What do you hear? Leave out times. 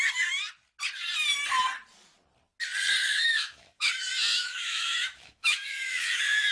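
Dogs and cats fighting.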